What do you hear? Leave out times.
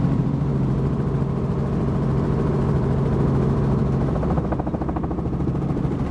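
Helicopter engine and rotor noise heard from inside the cabin in flight: a steady drone with a strong low hum.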